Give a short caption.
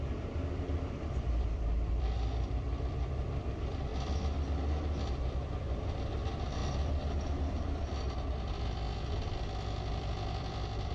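Volvo B9TL Wright Gemini double-decker bus on the move, heard from the upper deck: its six-cylinder diesel engine and road noise make a steady low rumble.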